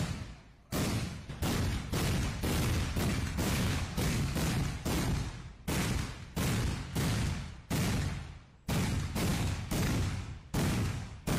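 Kathina (kadina vedi), the small gunpowder-packed iron cylinders of Kerala temple festivals, going off one after another in a long string of loud bangs, about two a second, each echoing briefly.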